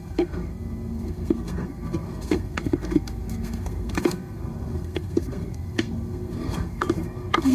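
A round bamboo lid being turned and worked against the notched rim of a bamboo tube, giving scattered light wooden clicks and taps as its tabs catch and line up with the notches. The sharpest tap comes about halfway through.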